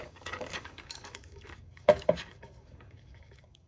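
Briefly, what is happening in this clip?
Handling noise from vinyl stencils on transfer tape being pressed onto a glitter tumbler.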